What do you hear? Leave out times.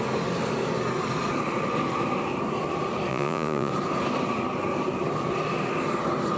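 Long-handled gas torch burning with a loud, steady roar as its flame heats a bronze cymbal for annealing.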